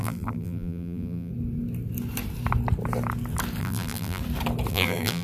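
Handling noise from a phone camera being moved around: scattered clicks and light rubbing over a steady low hum.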